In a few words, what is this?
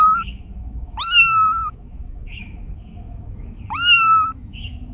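kitten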